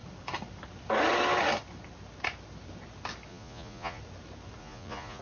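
A cordless drill-driver runs in one short burst, under a second long, about a second in. Faint scattered clicks around it.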